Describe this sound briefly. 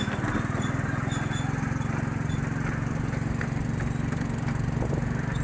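A ride-on miniature train's small engine runs steadily under way, with a low drone and a fast pulse.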